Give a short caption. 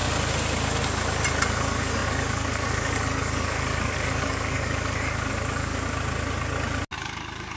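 Swaraj 855 tractor's three-cylinder diesel engine running steadily as it works a flooded, muddy paddy field.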